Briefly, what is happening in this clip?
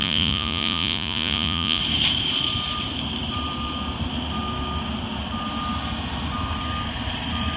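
Cat 299D compact track loader with a Denis Cimaf mulching head running hard: diesel engine rumble under a high-pitched whine from the machine and its mulcher.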